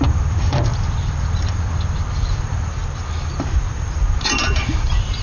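Wind noise on the microphone throughout, with a few sharp knocks and a scrape of the tractor's steel radiator and fan shroud as they are worked loose by hand. The loudest knock and scrape come about four and a half seconds in.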